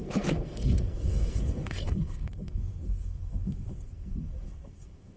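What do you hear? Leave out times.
Wind buffeting the microphone on an open boat deck.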